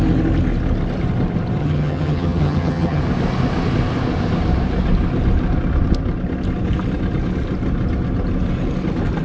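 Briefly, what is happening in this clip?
Small fishing boat's engine running steadily, mixed with wind and water noise.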